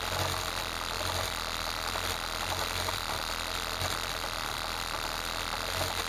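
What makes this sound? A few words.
motorcycle engine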